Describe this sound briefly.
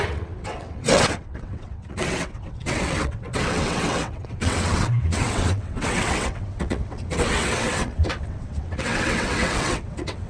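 Knife cutting meat off a hanging deer leg. It is a series of cutting strokes.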